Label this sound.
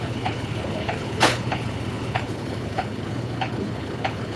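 turn signal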